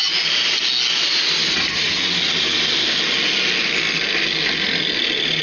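Angle grinder cutting into a steel billet held in a vise, then let off and spinning down, its whine falling steadily in pitch over about three seconds.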